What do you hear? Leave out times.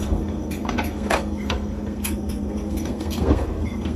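Kitchen cooking clatter: scattered light knocks and clicks of pots, lids and utensils over a steady low hum.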